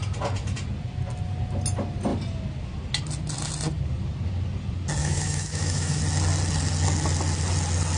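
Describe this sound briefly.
Electric arc welding: a steady low electrical hum.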